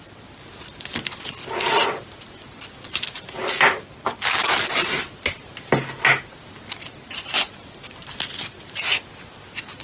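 Tape being pulled and wound around foil-covered wire root pieces: about ten short, irregular tearing and crinkling strokes, the longest and loudest about three and a half to four and a half seconds in.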